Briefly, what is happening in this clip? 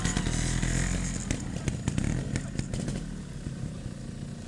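Trials motorcycle engines running near idle.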